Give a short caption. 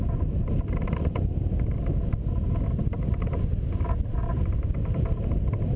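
Steady low rush of airflow buffeting the microphone of a camera mounted on a hang glider's wing in flight.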